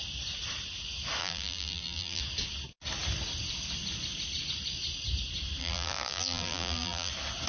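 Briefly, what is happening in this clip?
Steady high-pitched drone of insects in the countryside, with low wind rumble on the microphone. Scattered light clicks and rustles and a few short bird chirps break in.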